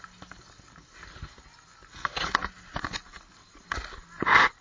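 Footsteps of people walking on a street, with scattered knocks and clicks, and one short loud rustle about four and a half seconds in, likely cloth or a strap brushing the carried camera.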